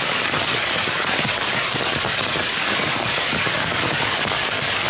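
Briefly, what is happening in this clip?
Heavy rain falling steadily on forest leaves, an even hiss with no breaks.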